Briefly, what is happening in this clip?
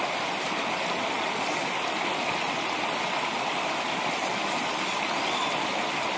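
Steady rush of running water, like a stream, even and unbroken throughout.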